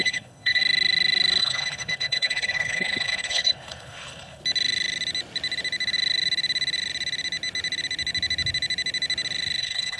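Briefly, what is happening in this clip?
White's Bullseye TRX pinpointer sounding a steady high tone over a metal target in the soil. The tone breaks off briefly again and again as the probe moves. Soft scraping of gloved hands working the loose dirt lies underneath. The tone marks a buried coin close by.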